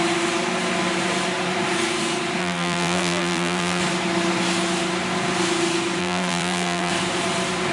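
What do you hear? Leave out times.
Small floating-fish-feed production line running: the extruder, conveyors and dryer machinery give a steady motor hum with a constant drone.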